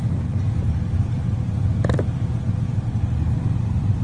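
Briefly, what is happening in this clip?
A pug snoring in its sleep: a steady low breathing rumble.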